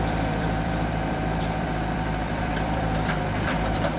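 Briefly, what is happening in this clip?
JCB 3DX backhoe loader's diesel engine running steadily while the backhoe arm pushes at a brick wall.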